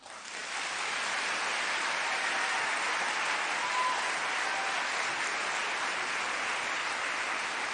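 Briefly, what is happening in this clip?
Audience applauding in a concert hall.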